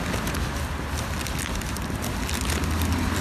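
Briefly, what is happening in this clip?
Carried shopping bags rustling and crinkling with footsteps while walking on a pavement, with a couple of sharper clicks.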